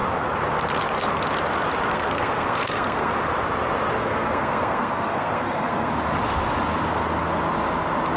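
Steady hiss of distant road traffic. A few light clicks come about one to three seconds in, and two brief high chirps come later.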